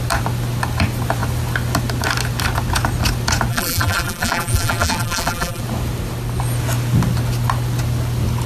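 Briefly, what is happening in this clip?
Light clicks and taps of fingers and a small screwdriver tip pressing tiny antenna cable connectors onto an M.2 WWAN card inside an opened tablet.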